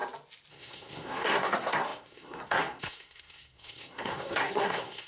RATTLING CHAIN 2
For the 2021 version of Christmas Carol I recorded myself dragging and dropping and rattling a number of heavy chains. During the Marley Scrooge scene I would clip out segments from these recordings for the chain sounds.
carol, xmas